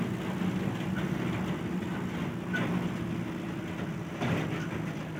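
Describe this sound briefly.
Tata Super Ace mini truck's diesel engine running steadily at low speed, heard from inside the cab, with frequent short rattles and knocks from the body as it rolls over a rough dirt field track.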